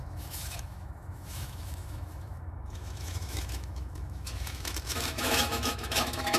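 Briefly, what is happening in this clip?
Dry grass and plant-fibre tinder bundle (a bird's nest) being pulled apart and torn by hand, a dry crackling rustle in scattered bursts.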